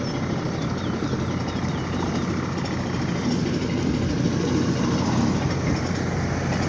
Via Fontesecco, LAquila AQ, Italia - men at work at a construction site
Men and machines at work on a road under the bridge. They're working on the public and private reconstruction after the Earthquake of 2009.